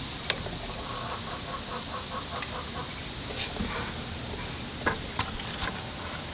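Light handling noises of slaughtering a quail in a plastic kill cone: a sharp click just under half a second in, a short run of soft rapid tapping, and a few more scattered clicks over steady outdoor hiss.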